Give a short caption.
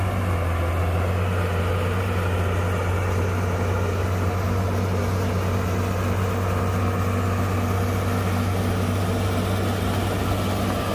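Heavy diesel engine of earthmoving equipment (bulldozer or dump truck) running steadily with a deep drone.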